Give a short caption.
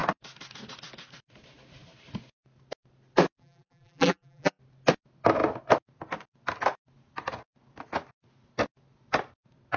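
Plastic bottles, jars and makeup cases set down one after another into clear plastic drawer organizer bins: a quick, irregular run of clicks and knocks, with two short scraping stretches.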